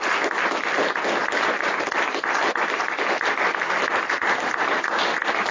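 Audience applauding at the end of a talk: many overlapping hand claps at a steady level.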